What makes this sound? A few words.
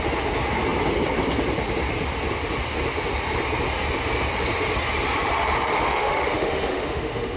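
freight train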